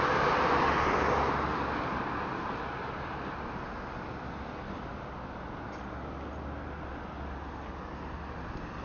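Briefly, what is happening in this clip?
Road traffic on a multi-lane street, cars swelling and fading as they pass.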